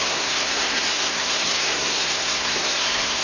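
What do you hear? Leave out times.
Artificial waterfall: a thin column of water falls into a shallow pool and splashes steadily, a constant, even rush of water.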